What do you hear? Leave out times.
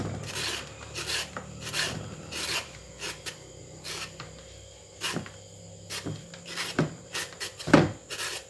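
Julienne peeler shredding a hard green mango, a series of short, irregular scraping strokes.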